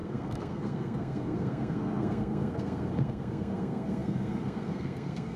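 Steady engine and road noise of a car driving along at speed, heard from inside the cabin.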